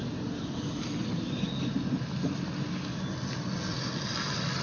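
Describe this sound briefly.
Steady low rumble of a car's engine and tyres heard from inside the cabin, moving slowly on a wet road.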